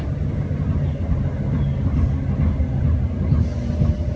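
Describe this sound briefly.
Class 319 electric multiple unit running, heard from inside the motor coach under the pantograph: a steady low rumble of wheels on rails and the running gear, with a few faint ticks.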